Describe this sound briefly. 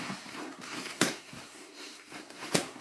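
Light-contact kickboxing sparring: bare feet stepping and shuffling on the ring's foam mat, with irregular slaps and thuds of gloved punches and shin-guarded kicks landing. About five single hits stand out as the loudest.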